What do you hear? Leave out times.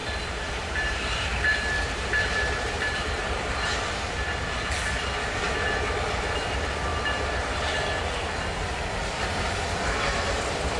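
Freight train of tank cars and boxcars rolling past, its wheels clacking over the rail joints in a steady rumble. Thin high whines come and go over it.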